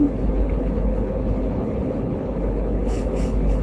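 A woman chewing a bite of a tortilla wrap, with a short rising hummed 'mm' at the start and a quick run of mouth clicks about three seconds in, over a loud steady low rumble.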